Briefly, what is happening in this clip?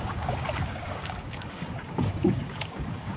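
Sea water splashing and pouring out through a woven bamboo fish trap as it is hauled up to the surface beside a small boat, with wind on the microphone.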